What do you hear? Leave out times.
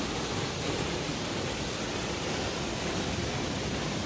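Two waterfalls plunging over rock into a shallow pool: a steady rush of falling water.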